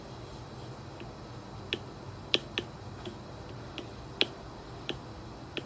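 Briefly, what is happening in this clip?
A stylus tip tapping and clicking irregularly on an iPad's glass screen during handwriting, about fifteen sharp ticks in all.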